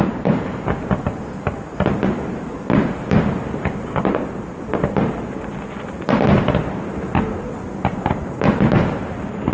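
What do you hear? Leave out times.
Aerial fireworks shells bursting.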